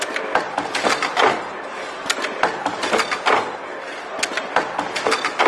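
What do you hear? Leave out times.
A Richpeace automatic mask earloop welding machine running, giving a dense train of sharp mechanical clicks and clacks from its air-driven cylinders and cutters.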